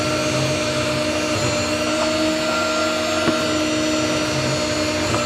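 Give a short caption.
Electric meat slicer's motor running with a steady hum while its circular blade shaves thin slices off partly frozen ribeye end cuts, the meat pushed back and forth against the blade by hand.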